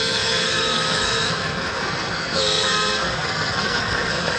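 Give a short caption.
Model diesel locomotive's onboard sound system blowing its horn in a long, long, short, long pattern (the grade-crossing signal).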